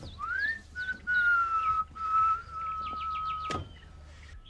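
A man whistling slowly: one rising glide into a few long held notes that sink a little in pitch, with birds chirping. A single sharp click comes near the end.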